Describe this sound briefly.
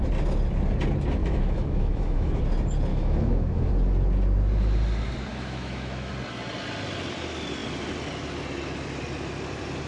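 An old flatbed work truck's engine running, heard from inside the cab.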